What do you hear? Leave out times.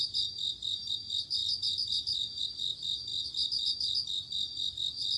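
Crickets chirping in a steady, high-pitched trill.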